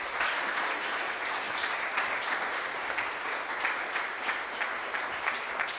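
Audience applauding: many hands clapping steadily, easing a little near the end.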